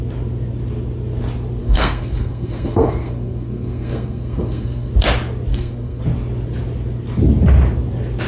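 Knocks and thumps of furniture being moved, the loudest a little after seven seconds in as a wooden dining chair is set down on the floor. A steady low hum runs underneath.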